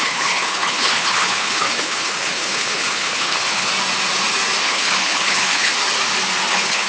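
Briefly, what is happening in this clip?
Model railway trains running on the track.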